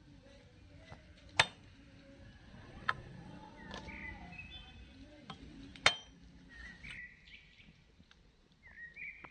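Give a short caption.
Machete blade chopping a forked green branch against a wooden plank.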